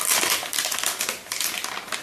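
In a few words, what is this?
plastic bag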